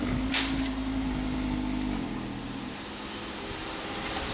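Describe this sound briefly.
Lamborghini Gallardo LP560-4's 5.2-litre V10 engine running.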